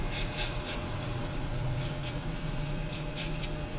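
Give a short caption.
Corded electric hair clippers running steadily as they cut a man's hair.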